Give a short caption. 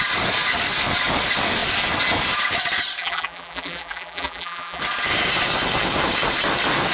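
Hollowing tool of a Carter hollowing system cutting inside a spinning wood-and-acrylic vase blank on a lathe: a steady, hissing scrape.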